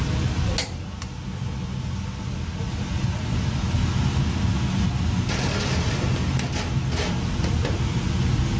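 Steady low machine rumble of a commercial kitchen, with a few light clicks and clatters.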